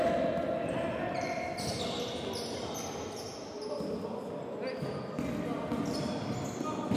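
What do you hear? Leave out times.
Live basketball game in an echoing sports hall: a ball bouncing on the wooden court, with voices calling out.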